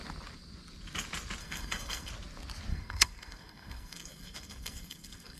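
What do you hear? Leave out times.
Clicking and rattling of a baitcasting reel and rod being worked while retrieving a topwater lure.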